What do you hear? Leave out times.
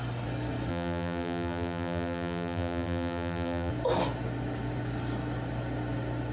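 Steady low mechanical hum of a small room, even throughout.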